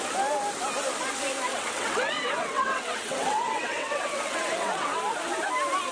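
A strong jet of water gushing and splashing onto people and wet pavement, with a steady rushing hiss. Many voices chatter and shout over it.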